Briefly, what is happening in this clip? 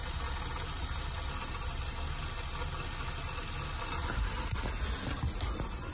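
Steady hiss of water running through the pipe-flow rig's tubing and rotameter flowmeter.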